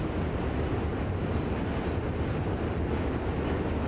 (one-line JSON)
{"title": "Manhattan Bridge, Brooklyn, NY, USA - Under the Williamsburg Bridge", "date": "2018-02-14 13:23:00", "description": "Under the Williamsburg Bridge. NYC\nzoom h6", "latitude": "40.70", "longitude": "-73.99", "altitude": "1", "timezone": "America/New_York"}